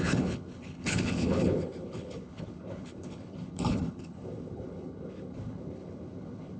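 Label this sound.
foam handling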